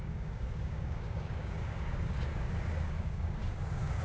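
Wind buffeting the camera microphone with a steady low rumble, over the general noise of street traffic.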